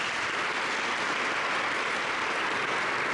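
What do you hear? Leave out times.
Audience applause.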